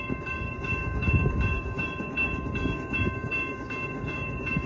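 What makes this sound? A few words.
crossing bell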